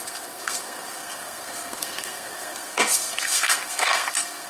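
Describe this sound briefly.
Glue stick and paper being handled on a cutting mat: faint scattered clicks and rustles.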